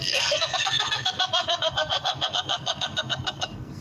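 A young man laughing hard: a long unbroken run of quick, even ha-ha pulses, about seven a second, that breaks off just before the end.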